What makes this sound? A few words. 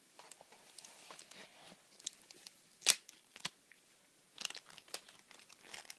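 paper wrapping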